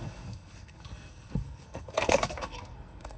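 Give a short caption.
Handling and movement noise inside a car cabin: rustling.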